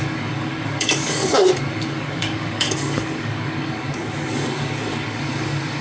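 Metal ladle knocking and scraping against an aluminium pot as fried rice is stirred and tossed. A few scattered clinks, the loudest about one and a half seconds in, over a steady low hum.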